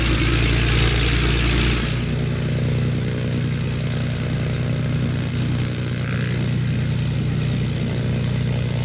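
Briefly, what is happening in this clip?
Small single-engine propeller aircraft's piston engine running.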